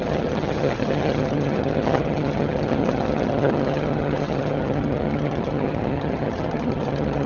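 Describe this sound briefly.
Car road and engine noise heard from inside the cabin while driving, steady for most of the time.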